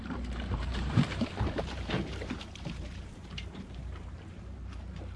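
Wind on the microphone over a steady low rumble, with splashes and sharp knocks in the first half as a small hooked mahi thrashes at the surface beside the boat. The loudest knock comes a little under one and a half seconds in.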